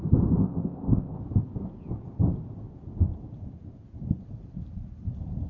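Thunderstorm: rolling thunder with rain, several loud cracks in the first half, the rumble fading toward the end.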